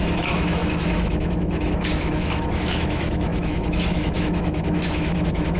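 Fingers mixing rice and mashed vorta in a plate by hand: soft scraping and light clicks against the plate, over a steady low hum.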